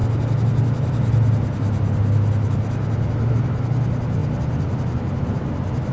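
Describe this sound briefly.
Graphite pencil shading on paper: the lead rubs back and forth in a soft, continuous scratch as dark tone is built up. A steady low hum runs underneath.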